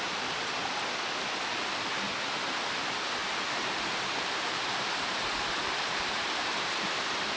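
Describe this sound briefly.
Heavy rain falling steadily, an even hiss with no thunder or other distinct sounds.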